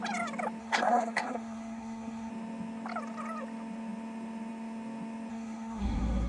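Short pitched animal calls, gliding up and down, in a few clusters over a steady electrical hum.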